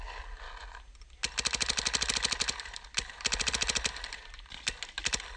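Paintball marker firing rapid strings of shots: about one and a half seconds in, a fast string lasting about a second, then a single shot, another fast string, and a few separate shots near the end.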